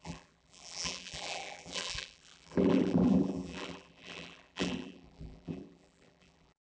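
Plywood panels being handled and stood against each other while a box is dry-fitted: rubbing and scraping of wood on wood, with two sharp wooden knocks close together about two and a half seconds in and a few softer knocks after.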